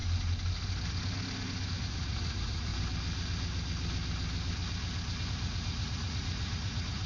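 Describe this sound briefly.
A 2002 Pontiac Trans Am's LS1 V8 engine idling steadily with a rhythmic knock, coming from an engine that has just been rebuilt.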